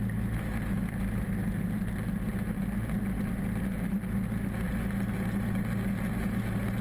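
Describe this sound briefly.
John Deere D140 lawn tractor's engine running steadily, heard close up, driving a front-mounted snowblower that is throwing snow out of its chute.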